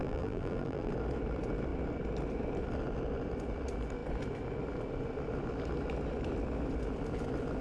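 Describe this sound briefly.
A skateboard rolling along a road: a steady rumble from the wheels with a steady whine over it, and scattered small clicks from bumps in the surface.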